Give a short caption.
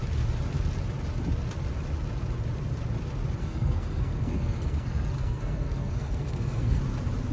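Car interior noise while driving on wet roads: a steady low road and engine rumble.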